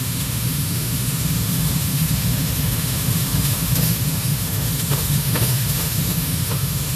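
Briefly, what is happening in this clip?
Chopped chilies, shallots, garlic and spring onions sizzling in hot oil in a wok, stirred with a wooden spatula that taps the pan a few times, over a steady low hum.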